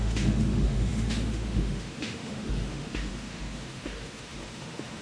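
Thunderstorm: steady rain with a low thunder rumble that dies away about two seconds in, and scattered sharp taps of drops.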